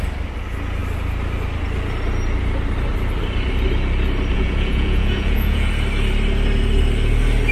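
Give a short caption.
Motorcycle engine running at low speed in traffic, heard from the rider's seat.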